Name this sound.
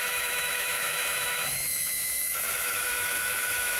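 polisher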